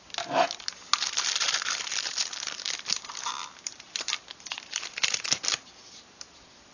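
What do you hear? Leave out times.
Plastic packaging crinkling and rustling as a gel nail lamp is lifted out of its clear plastic tray and its protective plastic wrap is handled, in irregular bursts. A few sharp taps and knocks of the lamp's plastic body come in between.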